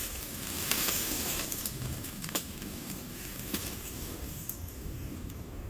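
Dry dead grass and twigs crackling and rustling underfoot, with a few sharp snaps, loudest in the first half-second.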